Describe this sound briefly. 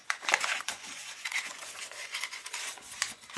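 Sheet of coloured craft paper crinkling and rustling as hands fold and press it into a paper boat, in short irregular crackles.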